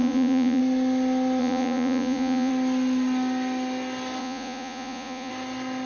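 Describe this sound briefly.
Elbow-type spice pulverizer with a 10 hp electric motor running while grinding dried red chillies.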